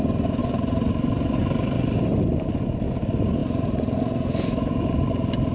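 Dual-sport motorcycle engine running steadily at low speed on a gravel track, with a rattling noise that the rider cannot place and does not think comes from the bike.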